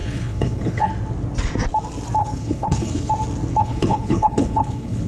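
Checkout register beeping about ten times in quick, uneven succession as a purchase is rung up, each a short beep at the same pitch, with a few light knocks and a steady low hum underneath.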